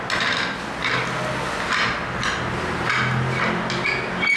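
Sharp metallic clicks and knocks at uneven intervals as a long threaded rod with a star knob is worked into the steel clamp bar of a manual screen stretcher.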